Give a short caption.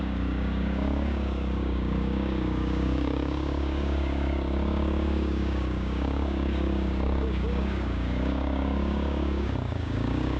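ATV engine running under changing throttle while being ridden, its pitch rising and falling.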